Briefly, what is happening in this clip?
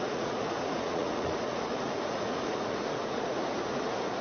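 Steady, even rushing noise of jet aircraft in flight.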